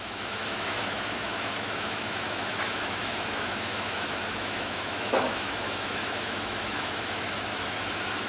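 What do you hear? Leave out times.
Steady hiss of background noise, with a few sharp clicks as the hands handle the crab bait, wire needle and hook.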